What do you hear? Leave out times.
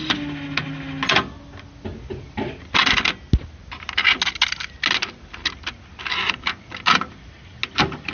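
Irregular clicks and knocks from a cassette deck's push-button controls being handled.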